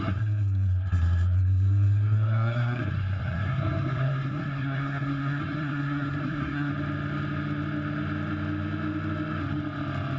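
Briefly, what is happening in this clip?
A vehicle engine runs at low speed.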